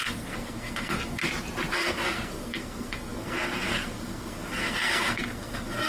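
Fingers handling and turning a plastic 1/48 scale P-51D model aircraft over a cutting mat: a handful of light plastic clicks and taps, with four short rubbing sounds of skin against plastic.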